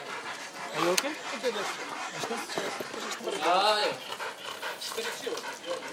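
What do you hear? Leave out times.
A dog panting hard with its tongue out, cooling down after a running race, among people's voices.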